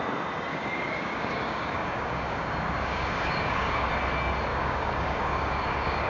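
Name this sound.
diesel locomotive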